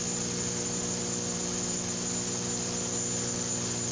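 Steady low electrical mains hum with hiss, typical of an old taped broadcast recording.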